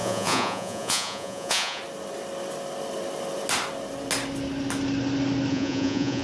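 Hand hammer striking a red-hot steel knife blank on an anvil during forging: three blows about half a second apart, then two more after a pause of about two seconds.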